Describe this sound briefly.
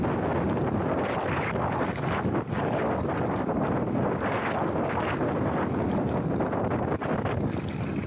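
Wind rushing over a helmet-mounted action camera's microphone as a mountain bike descends a dry, stony dirt trail at speed, with constant tyre roar and rattling knocks from the bike over the rough ground.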